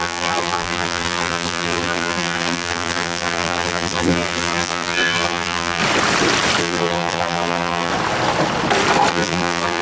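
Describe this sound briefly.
Chicken deep-frying in hot oil in a cast-iron gamasot cauldron: a steady dense sizzle.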